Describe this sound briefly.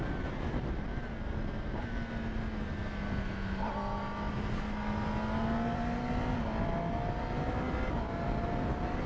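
Kawasaki Ninja ZX-10R's inline-four engine running under way, its pitch climbing and dropping again and again with throttle and gear changes, over a steady rush of wind noise.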